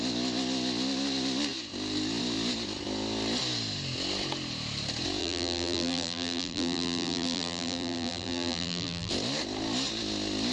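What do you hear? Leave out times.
KTM 450 four-stroke single-cylinder dirt bike engine revving hard and easing off over and over as the rider works the throttle along a trail.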